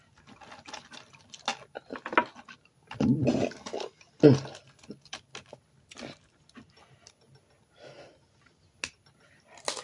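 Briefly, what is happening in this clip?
Boiled crawfish shells being cracked and peeled by hand, with chewing in between: irregular crunches and small clicks.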